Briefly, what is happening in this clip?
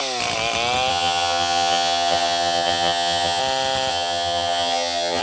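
A Stihl chainsaw ripping lengthwise along a large anonang log, held at high revs under load.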